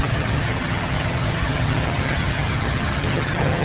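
Steady rain falling on wet stone paving, an even hiss with a steady low rumble underneath.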